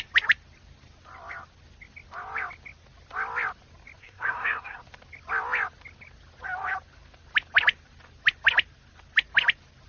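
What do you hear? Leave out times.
Common quail calling repeatedly.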